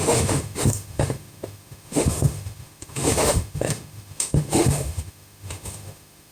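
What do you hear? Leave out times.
Embroidery floss being drawn through cross-stitch fabric again and again.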